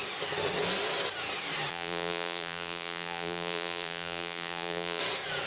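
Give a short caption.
Mercedes-Benz W165's supercharged 1.5-litre V8 running steadily while the car stands still, loud and even throughout.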